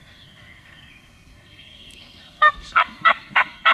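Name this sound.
turkey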